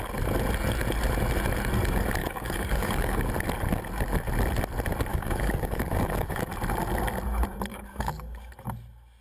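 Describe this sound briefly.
Wind buffeting the microphone of a bike-mounted action camera and the bike rattling and jolting over a rough hillside track during a mountain-bike descent.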